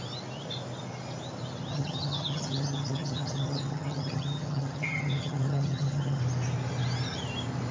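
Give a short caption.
Small songbirds chirping and calling, many short high notes throughout.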